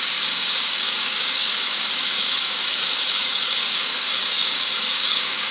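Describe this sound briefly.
A pencil being sharpened on a spinning bench-top abrasive wheel.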